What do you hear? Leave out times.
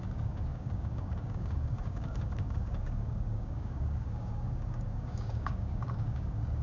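Scattered clicking of computer keyboards and mice over a steady low room hum.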